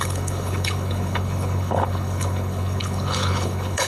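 Close-miked chewing and mouth noises of a person eating a mouthful of rice and vegetables, picked up by a clip-on microphone, over a steady low hum. Near the end come a couple of sharper clicks as a fork touches a plate.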